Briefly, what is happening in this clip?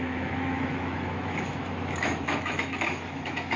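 SANY SY220 long-reach hydraulic excavator's diesel engine running under working load, a steady drone whose tone steps up and down as the hydraulics are worked. Short knocks and clatters come at intervals through it.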